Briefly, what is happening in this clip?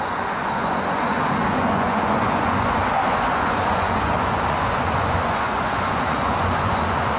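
Outdoor backyard ambience: a steady wash of noise with a constant high insect drone and frequent short, very high chirps.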